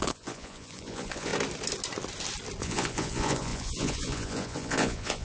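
Duct tape and plastic sheeting being peeled off and handled, crinkling and crackling with a few sharp ticks.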